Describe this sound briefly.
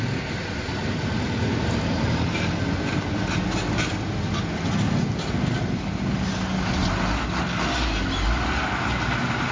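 Diesel engines of heavy tandem-axle dump trucks running at low speed as they pass close by and manoeuvre into a gravel lot, the rumble rising and falling with the throttle.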